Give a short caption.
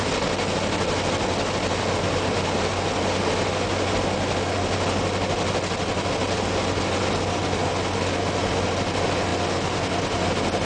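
Peterbilt semi truck's diesel engine droning steadily at highway speed, mixed with road and wind noise, heard from inside the cab.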